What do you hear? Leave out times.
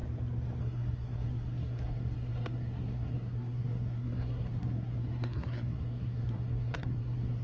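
Doberman chewing a whole raw squirrel.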